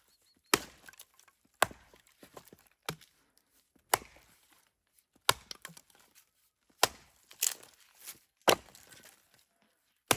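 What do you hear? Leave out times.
Axe blows splitting firewood.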